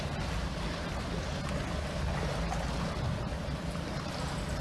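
Small motorboat's engine running steadily, a low rumble, with water washing along the hull.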